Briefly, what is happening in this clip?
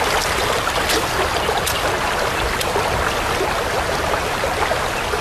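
River water running steadily, with scattered small clicks.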